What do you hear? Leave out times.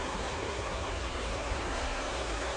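A long freight train of high-sided open wagons rolling past close by.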